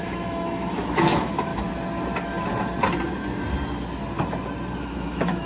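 JCB 3DX backhoe loader's diesel engine running steadily while it works the backhoe arm, with a few sharp clanks from the bucket and arm, the loudest about a second in as a bucketful of soil drops into the tipper's steel bed.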